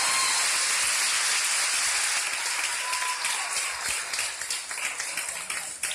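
Crowd applauding and cheering, with high shrieks riding on top; it thins out to scattered claps and fades near the end.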